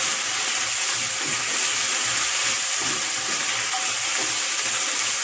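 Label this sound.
frying food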